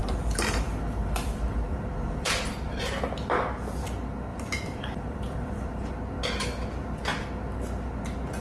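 Metal spoons and chopsticks clinking against stainless steel bowls and a pot during a meal: scattered light clinks, two sharper ones about two and a half and three and a half seconds in. A steady low hum runs underneath.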